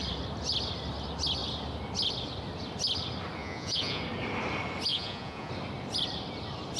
The noise of cars IS more striking these days. What a quiet Thursday morning on the balcony.
Sony PCM D-100